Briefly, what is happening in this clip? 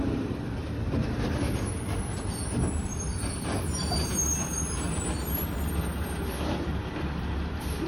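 Automated side-loading garbage truck's engine running steadily, with repeated clanks and knocks as its mechanical arm grabs, lifts and empties the curbside bins.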